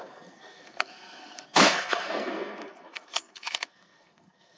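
A single rifle shot about two seconds in, its report echoing and dying away over the next second. A few quick sharp clicks follow shortly after.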